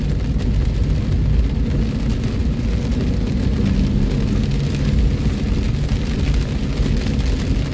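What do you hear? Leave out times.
Heavy rain falling on a car's roof and windshield, heard from inside the cabin as a dense spatter of drops over a steady low rumble of the car and its tyres on the wet road.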